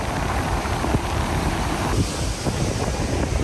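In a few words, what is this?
wind and surf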